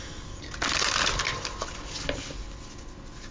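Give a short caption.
A Rider-Waite tarot deck being shuffled by hand: several short bursts of cards rustling and slapping together.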